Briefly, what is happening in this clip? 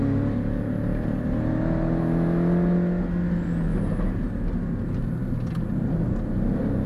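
Porsche 718 Cayman GTS engine heard from inside the cabin under hard driving.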